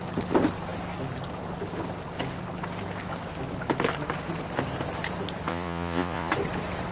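Small boat's engine running at a low, steady idle, with water slapping against the hull a few times, loudest about half a second in and again around three and a half seconds in.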